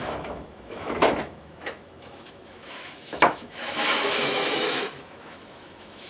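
A wide, shallow plan-chest drawer slides open and comes to a stop, followed by a few sharp knocks. Then comes about a second of rubbing and sliding as a large flat sheet is drawn out of the drawer.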